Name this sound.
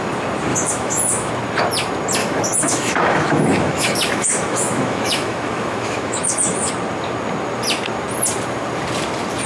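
squirrel monkey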